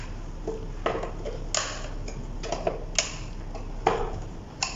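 Light, irregular plastic clicks and ticks, about two a second, as the cover of a plastic rotary isolator switch is seated and its corner screws are driven in with a screwdriver.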